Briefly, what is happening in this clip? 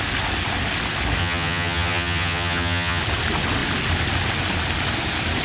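Fountain spraying: water jets splashing into the basin and misting nozzles hissing, one steady even rushing noise.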